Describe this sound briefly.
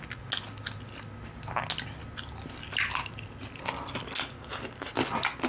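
Crispy Korean fried chicken being bitten and chewed close to a microphone: a dense run of sharp crunches and chewing.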